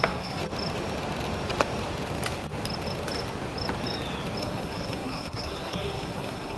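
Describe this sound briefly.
Cricket chirping: runs of short, high-pitched pulses repeating over a steady hiss, with a few brief clicks.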